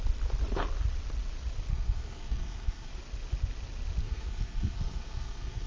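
Wind buffeting the camera's microphone, an irregular low rumble, with a brief louder rush about half a second in.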